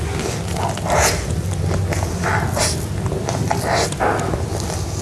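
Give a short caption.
Close-miked eating of soft cream-frosted cake.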